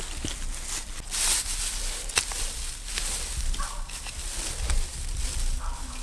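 Dry straw mulch rustling and crackling as hands part it and press garlic cloves into the soil, with a few sharper crackles. A short, steady hum rises near the end.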